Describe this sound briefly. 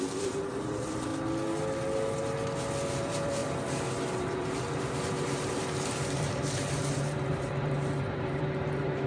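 Industrial microwave batch oven running.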